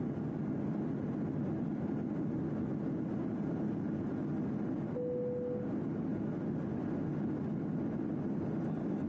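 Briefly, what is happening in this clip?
Steady cabin noise of a jet airliner in flight: the low, even rush of the engines and airflow heard from a window seat over the wing.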